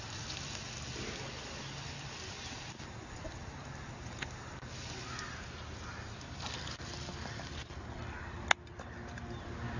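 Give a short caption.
Onion and garlic sizzling in hot oil in a metal kadai as they are stirred with a ladle; after a brief cut, quieter sizzling as the tempering is tipped into a clay pot of curry.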